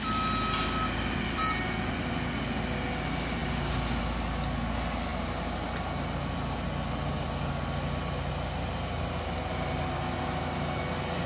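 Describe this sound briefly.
Alpha Wolf XP brush-cutter mulcher running steadily as it clears brush, its engine and cutting head making a continuous machine noise.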